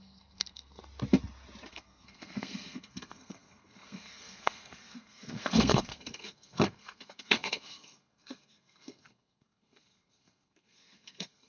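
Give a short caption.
Handling noise in a truck cab: scattered clicks, taps and scrapes against plastic interior trim.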